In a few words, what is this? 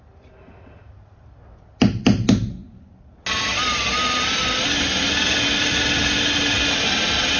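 power drill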